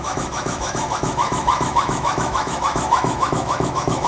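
Hand file rasping back and forth across a metal reed valve body, cutting half-moon recesses so the inlet manifold bolts clear it. The strokes are quick and even.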